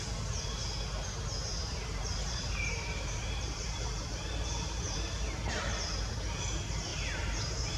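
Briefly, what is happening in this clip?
Birds chirping in short, high, repeated notes, with a few falling whistles among them, over a steady low rumble.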